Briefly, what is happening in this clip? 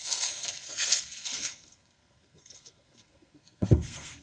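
Old nest-box bedding being brushed and scraped out of wooden nesting boxes with a hand brush and dustpan: stretches of scratchy sweeping broken by sharp knocks of the tools against the boards.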